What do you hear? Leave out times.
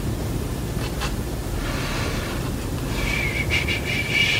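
Pencil marking on cardstock: a faint tick, a soft stroke.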